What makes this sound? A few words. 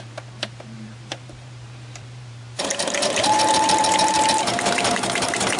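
sewing machine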